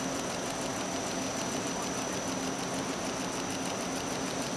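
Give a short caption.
SimSun Apollo-80FCV folder gluer running: a steady mechanical hum with a high, constant whine and a fast, even ticking over it.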